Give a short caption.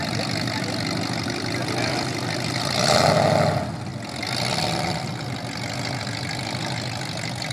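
Jeep engine running and revving.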